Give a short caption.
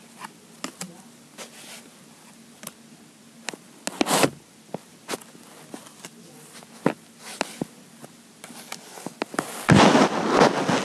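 Football trading cards being handled and spread out: scattered light clicks and taps.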